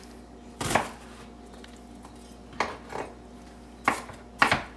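A knife chopping on a cutting board while guacamole is made: about six sharp knocks at uneven intervals.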